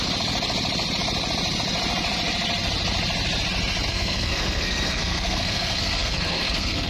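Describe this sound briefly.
Engine-driven circular saw bench ripping a teak log.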